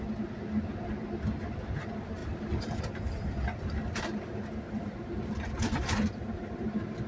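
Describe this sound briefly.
Inside the cabin of a moving double-decker coach: a steady low engine and road drone. A few brief rushes of noise rise over it along the way.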